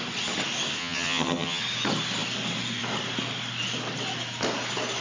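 Radio-controlled monster trucks racing: electric motors and gears whining and tyres running on a concrete floor, with three sharp knocks as a truck hits and comes off the ramps.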